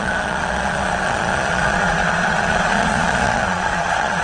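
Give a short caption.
Blade 350 QX3 quadcopter's electric motors and propellers whining steadily, heard from its onboard camera, the pitch drifting up and down as the throttle changes, over a low rumble of wind on the microphone.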